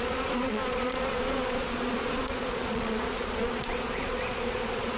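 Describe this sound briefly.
Italian hybrid honey bees buzzing in a steady drone around an open hive.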